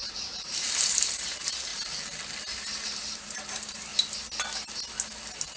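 Bread kachori patty dropped into hot oil in a steel kadai, sizzling sharply about a second in, then settling into a steady frying sizzle. A few light clicks of the metal spoon against the pan come near the end.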